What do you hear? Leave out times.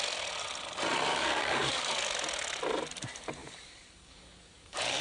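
Cordless electric fillet knife running while it trims a skinned catfish fillet, a steady motor with its blades working. It runs in spells.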